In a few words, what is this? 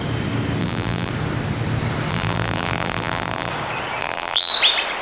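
groundhog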